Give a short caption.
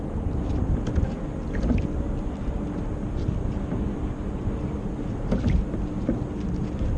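Water rushing and splashing along the hull of a Kyosho Seawind RC sailboat under sail, heard from on board, mixed with wind buffeting the microphone. A faint steady hum runs underneath, with a few sharp ticks scattered through.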